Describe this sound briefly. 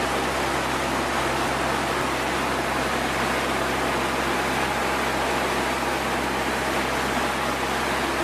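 A boat under way: a steady low engine hum beneath an unbroken rush of water along the hull and air past the microphone.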